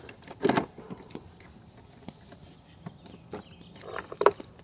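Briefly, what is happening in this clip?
Footsteps and small handling noises: scattered taps, knocks and rustles.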